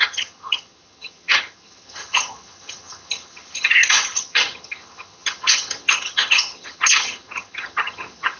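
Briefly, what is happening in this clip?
Close-miked mukbang chewing of rice and stir-fried vegetables, with a run of wet mouth clicks and smacks and a few louder thumps. A metal spoon scrapes and clinks against the ceramic bowl as more rice is scooped.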